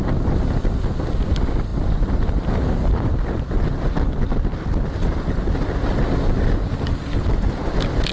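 Wind buffeting the microphone of a camera riding on a moving bicycle: a loud, steady low rumble, with one short sharp click near the end.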